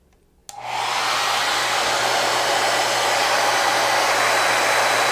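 Handheld hair dryer clicked on about a second in, then running steadily: a rush of air with a low hum underneath, blowing into a paper tube.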